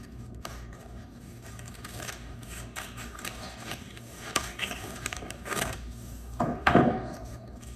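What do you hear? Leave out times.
Scissors cutting construction paper, with paper being handled and pressed down; scattered short snips and rustles.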